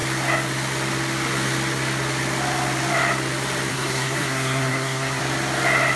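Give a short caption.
Meat bowl cutter running steadily while chopping liverwurst mass, with a loud, even machine hum.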